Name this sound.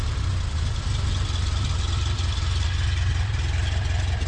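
aircraft engine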